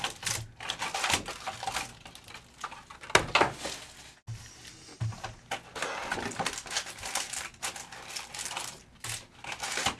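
2022 Optic NFL hobby trading-card packs being taken out of their cardboard box and stacked by hand: irregular rustling and light clicks of the wrappers, with one louder knock about three seconds in.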